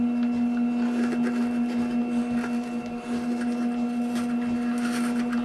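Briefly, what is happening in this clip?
A steady hum on one low pitch with evenly spaced overtones, holding throughout, with faint rustling and a few light clicks as the fluffy fibre damping material is pulled out of a speaker cabinet.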